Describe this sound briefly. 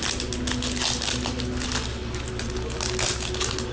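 Foil trading-card pack wrappers crinkling and crackling as they are handled and opened by hand, in irregular sharp crackles.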